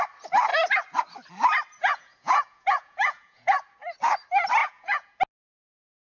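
Shetland sheepdogs barking excitedly at a rabbit in a wire pen: quick, high, sharp barks about three a second that cut off suddenly about five and a half seconds in.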